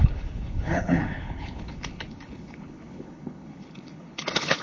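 A small snook splashing and flapping in the shallow water for about half a second near the end as it is grabbed by hand. Before that, scattered light clicks and a wind rumble on the microphone.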